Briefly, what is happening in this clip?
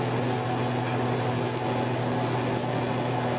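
Log-rounding lathe rough-turning a spinning log, its motor-driven cutter head shaving chips off the wood with a steady hum under the cutting noise.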